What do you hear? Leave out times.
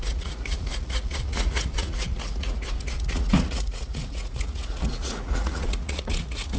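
Small brush scrubbing hair and grime out of the open housing of a 1950s Wahl barber hair clipper: quick scratchy bristle strokes with handling clicks, over a low steady hum.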